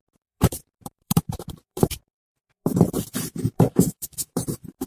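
Small clicks and scratchy handling noises as fingers work stripped wire ends into the screw terminals of an L298N motor driver board. There are a few separate ticks at first, then a busier run of clicks and rustles from about three seconds in.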